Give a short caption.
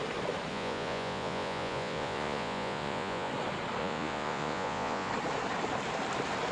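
A spring-fed mountain creek running full, a steady rush of water at a best-guess flow of about 150 gallons a minute.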